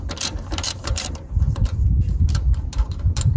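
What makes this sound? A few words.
ratchet wrench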